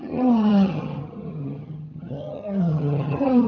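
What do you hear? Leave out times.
Elephant roaring.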